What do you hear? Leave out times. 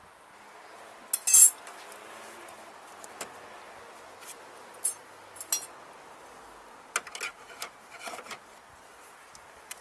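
Plastic clips of a 2010 BMW 320d's kidney grille being pried up with a folded stainless steel strip: scattered small clicks, taps and scrapes of plastic and metal.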